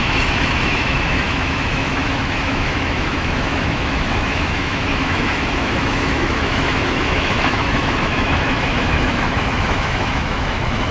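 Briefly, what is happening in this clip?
Freight train's container wagons rolling past on steel rails, a steady rumble of wheels on track.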